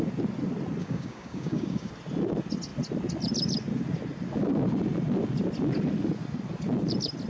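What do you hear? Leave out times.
Wind buffeting the microphone, a steady low rumble throughout.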